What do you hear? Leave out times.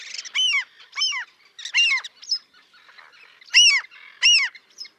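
Common terns calling at a nesting colony with downy chicks: a quick, continuous string of short, sharp calls that drop in pitch, several birds overlapping.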